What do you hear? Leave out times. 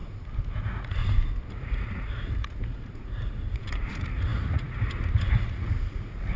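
Wind buffeting a helmet-mounted camera and the hiss of snow as the rider descends through deep powder.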